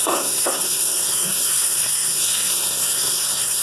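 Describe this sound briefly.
Garlic and chopped onion sizzling in olive oil in a stainless steel frying pan.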